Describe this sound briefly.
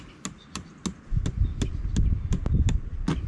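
Tent stake being tapped into gravelly ground.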